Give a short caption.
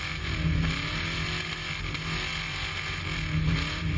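Demolition derby pickup's engine running hard, heard from inside the stripped cab.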